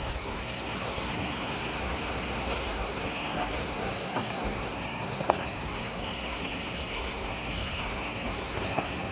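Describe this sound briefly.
Steady high-pitched chorus of insects chirring in the trees.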